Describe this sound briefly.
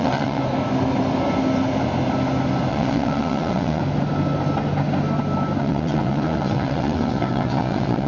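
Komatsu tracked log processor's diesel engine running steadily under hydraulic load as its processing head grips and feeds a log.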